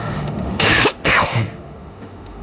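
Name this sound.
cough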